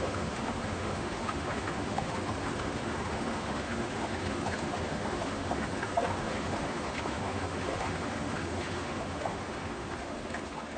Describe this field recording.
Stream, Traffic Sound, Irrigation waterway, Zoom H2n MS+ XY